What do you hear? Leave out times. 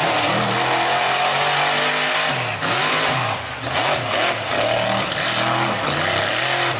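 Monster truck engine running hard, its revs repeatedly dropping off and climbing back as the driver works the throttle, with tyres churning dirt.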